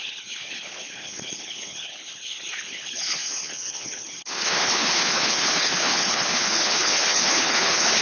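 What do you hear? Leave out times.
Mountain water flowing.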